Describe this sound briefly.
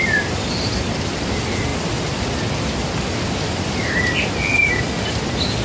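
Steady rush of a waterfall.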